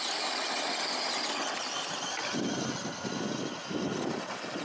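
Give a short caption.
Electric motors and geared drivetrains of two RC crawler trucks, a Traxxas TRX4 Sport and a Redcat Gen 8, whining under full load as they pull against each other on a tow chain, with tyres scrubbing on asphalt.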